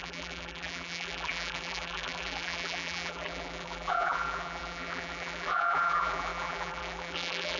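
A crow caws twice, each call about half a second long, over a steady hiss of rain and running water; the water grows louder near the end.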